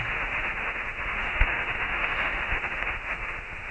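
Sonified accelerometer data from the Mars rover Opportunity: a steady hiss like white noise laced with fine crackling, with one sharper click about one and a half seconds in. In this soundtrack the hiss marks the rover rolling over sand and the crackles its jolts over rocky ground.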